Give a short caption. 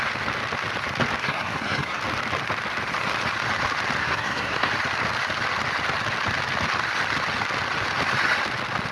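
Passenger train running, heard from inside the carriage: a steady rush of wheel and wind noise.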